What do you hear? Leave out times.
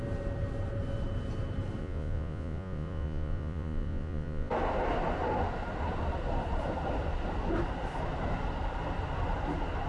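Interior running noise of the Sunrise Seto sleeper train, a 285 series electric multiple unit, under way: a steady low rumble with a few light clicks.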